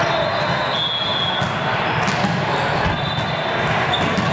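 Steady din of a big multi-court volleyball hall: many volleyballs being struck and bounced on the surrounding courts, as scattered knocks over a constant background rumble, with a few short high squeaks.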